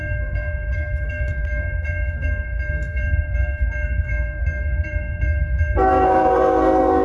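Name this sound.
crossing bell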